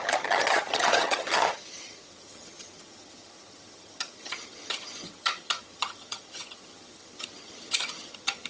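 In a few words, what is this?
plastic packaging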